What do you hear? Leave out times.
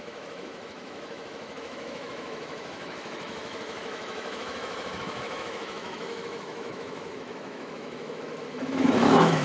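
Suzuki Skywave 250 Limited scooter's single-cylinder four-stroke engine idling steadily at the exhaust.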